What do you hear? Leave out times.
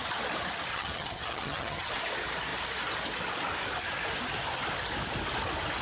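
Hailstorm: hail and rain coming down hard together, a steady, dense hiss.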